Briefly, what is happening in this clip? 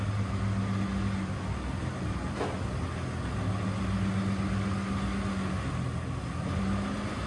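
BMW E28 524td's 2.4-litre turbodiesel straight-six running as the car is driven slowly into the bay.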